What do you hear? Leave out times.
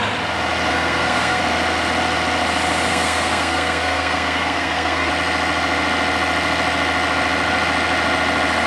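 IH Farmall 806 tractor engine running steadily while the wagon box behind it is raised to dump a load of corn silage.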